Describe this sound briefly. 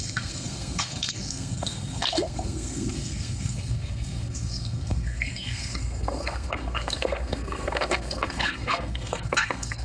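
Water dripping and trickling off a wet hand into a bucket, with scattered small clicks as giant mud snail shells knock together in the hand.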